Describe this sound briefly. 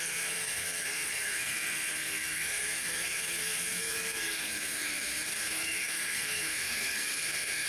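Small electric Falcon X RC helicopter in flight: a steady high motor whine and rotor whir whose pitch wavers up and down as the throttle changes.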